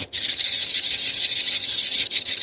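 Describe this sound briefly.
Felt-tip marker colouring on paper: a dry, scratchy rubbing of quick back-and-forth strokes.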